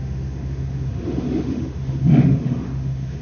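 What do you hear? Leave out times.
A steady low hum on one pitch over a rumbling drone, the kind of unexplained sound filmed and shared as a mysterious noise from the sky.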